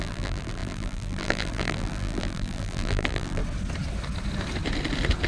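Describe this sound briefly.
Wind buffeting the camera microphone in a steady low rumble, with scattered light clicks and taps from fishing tackle being handled.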